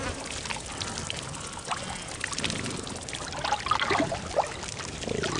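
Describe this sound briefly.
Flies buzzing over the wet sipping and lapping of a zebra drinking from shallow water, with short splashy clicks.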